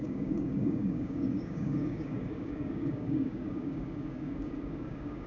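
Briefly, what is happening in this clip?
Matterhorn Gotthard Bahn train running with a steady low rumble.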